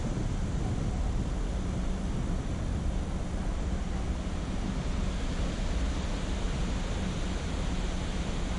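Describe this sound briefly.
Upper Mesa Falls, a large waterfall on the Henrys Fork, rushing in a steady, loud wash of water noise.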